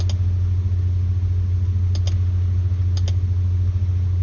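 Computer mouse button clicked three times, each click a quick press-and-release pair, while skipping through playback. A steady low hum runs underneath.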